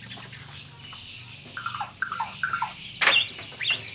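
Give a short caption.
White-rumped shama (murai batu) singing in bursts of varied whistled and chirping phrases, with a few sharp loud notes.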